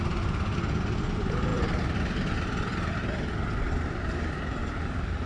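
Steady outdoor street ambience: an even, low rumble of road traffic, with no single sudden sound standing out.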